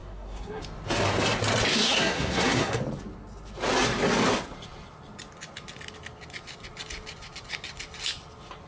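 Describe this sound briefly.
Scraping and rubbing on a Coleman 125 ATV engine's crankcase as old base gasket material is cleaned off the mating surface.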